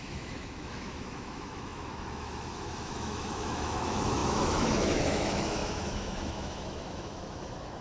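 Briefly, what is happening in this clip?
Road traffic passing on a highway.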